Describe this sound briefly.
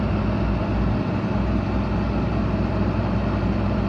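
Frigidaire 6,000 BTU window air conditioner (model FFRE0633S1) running in cool mode: a steady hum under an even rush of fan air, with a faint high whine.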